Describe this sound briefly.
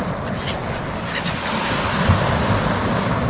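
A flock of gulls calling in short, scattered squawks, bunched in two spells, over steady breaking surf on a pebble shore.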